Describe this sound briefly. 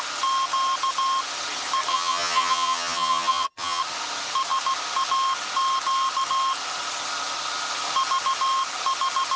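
Morse code from the SAQ transmission of the 1924 Alexanderson alternator, heard as a keyed beeping tone of dots and dashes at one steady pitch, over constant background noise.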